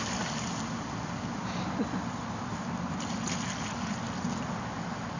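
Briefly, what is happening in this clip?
Water poured from a plastic bucket splashing onto a plywood board and a burnt-out lithium-polymer battery pack, dousing the smouldering cell, in two spells of splashing.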